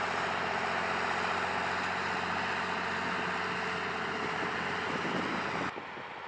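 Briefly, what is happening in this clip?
Lamborghini Racing 190 tractor's diesel engine working steadily under load as it pulls a plough through the soil.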